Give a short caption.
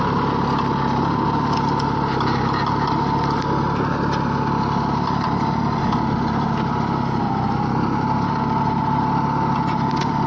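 Farmtrac Atom 26 compact tractor's three-cylinder diesel engine running steadily under load while pulling a disc harrow through dry soil, with a steady high whine over the engine note and light clatter from the implement.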